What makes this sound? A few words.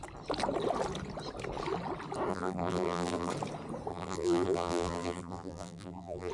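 kayak paddle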